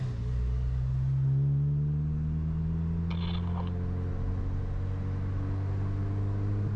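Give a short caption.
A Volkswagen GTI's turbocharged four-cylinder engine driving hard on a winding road.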